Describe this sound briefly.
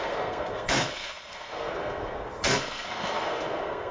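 A 300 Blackout AR pistol firing subsonic Sellier & Bellot rounds.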